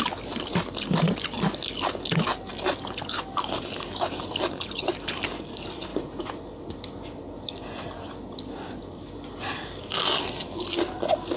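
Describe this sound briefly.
Close-miked crunching and chewing of crisp fried pakoras.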